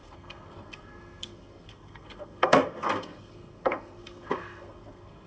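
Small ticks and taps of grilled chicken being handled and torn apart on a table, with a louder knock about two and a half seconds in and two lighter ones about a second apart after it.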